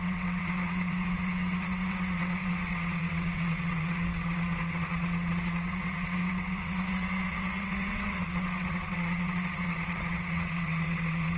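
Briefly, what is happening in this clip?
Yamaha R1 sport bike's inline-four engine running at a steady cruise.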